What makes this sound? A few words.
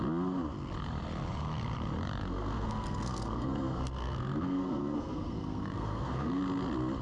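motocross bike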